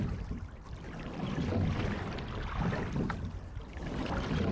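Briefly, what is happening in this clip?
A sculling shell being rowed through calm water, with the water and oar noise swelling rhythmically at each stroke.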